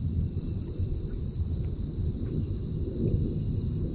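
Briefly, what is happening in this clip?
Steady high-pitched drone of an insect chorus, crickets or similar, over a continuous low rumbling noise, with a few faint ticks.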